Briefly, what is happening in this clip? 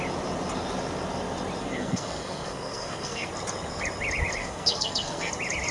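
Wild birds calling in the bush: scattered chirps and quick falling whistles.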